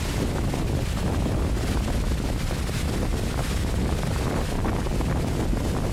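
Wind buffeting the microphone: a loud, steady, low rumbling that flutters without a break.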